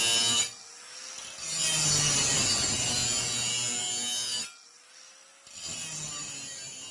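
Angle grinder with an abrasive disc grinding the edge of a steel keel plate in three passes, with short breaks about half a second in and about four and a half seconds in. The last pass fades out.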